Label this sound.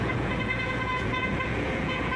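traffic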